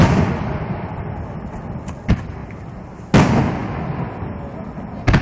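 Aerial firework shells bursting overhead, picked up by a smartphone microphone: a loud boom just as it begins and another a little past halfway, each trailing off with a long rumble. Two shorter, sharper cracks fall between them.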